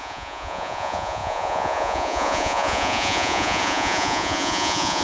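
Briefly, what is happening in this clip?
Passenger train approaching, passing close by at speed and receding.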